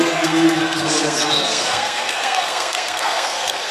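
Arena crowd noise over a basketball being dribbled on a hardwood court, with a held voice in the first second or so.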